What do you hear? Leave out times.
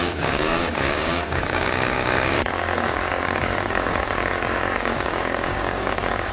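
Miniature single-cylinder gasoline model engine being spun up by a cordless drill on its flywheel, with a rising whine.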